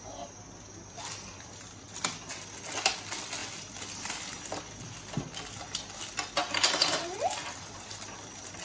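Small plastic toy building blocks handled and pressed together by hand: scattered light clicks and taps, with rustling of plastic wrappers.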